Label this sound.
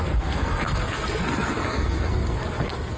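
waves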